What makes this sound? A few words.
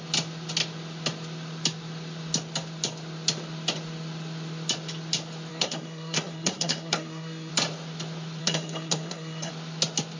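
keyboard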